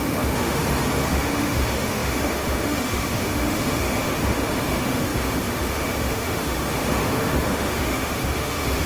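Handheld electric car polisher running steadily with a constant whine, its buffing pad working over a car's paintwork.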